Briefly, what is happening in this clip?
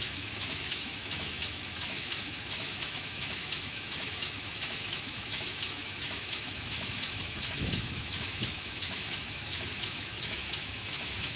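Chinese Zhongye sheet-fed offset press running a print job.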